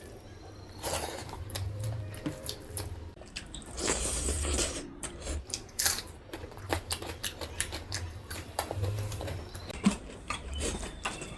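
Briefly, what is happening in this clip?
Close-up eating sounds: fingers mixing rice with dal and mash on a steel plate, and chewing with many small wet mouth clicks.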